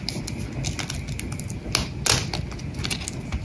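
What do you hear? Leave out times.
Shell of a large hen's egg being cracked open by hand: a series of about a dozen sharp little cracks and crunches, irregularly spaced.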